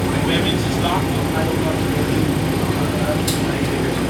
Toronto Division, ON, Canada - Ferry to Toronto Islands
Recorded on the Sam McBride ferry to Toronto Islands, leaving mainland ferry terminal and arriving at Centre Island terminal.